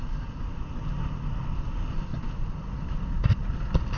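Mountain coaster sled rolling down its tubular steel track: a steady, loud rumble of the wheels running on the rails. Near the end come a few sharp knocks.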